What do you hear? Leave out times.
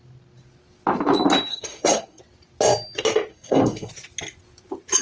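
Metal clinking and tapping as a tool and the connecting-rod caps and bearing shells are handled on a stripped Honda D16Y7 engine block.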